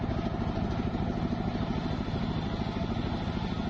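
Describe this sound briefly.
Homemade circular sawmill running: the engine drives a large circular blade ripping a log lengthwise. The steady engine noise runs throughout, with a high cutting noise that rises and falls as the wood feeds through, and the sound shifts abruptly several times.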